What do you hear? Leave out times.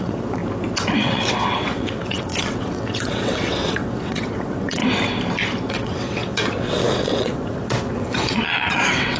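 People chewing and eating momo dumplings, with scattered light clicks and taps of spoons and forks on ceramic plates.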